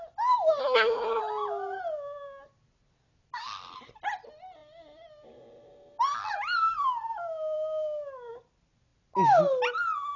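Shetland sheepdog howling: a long, sliding howl about half a second in, a quieter wavering one around the middle, and two more long howls that fall in pitch near the middle and near the end.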